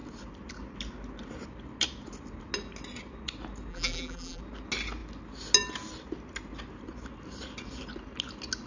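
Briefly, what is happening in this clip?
Metal chopsticks and a metal spoon clinking and tapping against a ceramic bowl at irregular intervals, with a few sharper clinks. Quieter chewing of noodles comes between the clinks.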